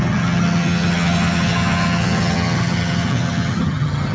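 A motor vehicle engine running with a steady low hum, swelling about a second in; near the end its pitch dips sharply and comes back up.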